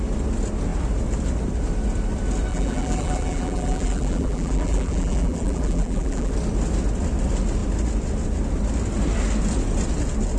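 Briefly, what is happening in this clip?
Steady in-cabin noise of a small car being driven on the road: engine and tyre rumble, heavy at the low end, with no break.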